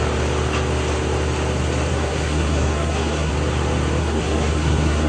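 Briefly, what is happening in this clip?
Steady drone of diesel engines: a Schäffer 2428 mini loader driving with brush in its grapple, over a large Bandit brush chipper running at constant speed.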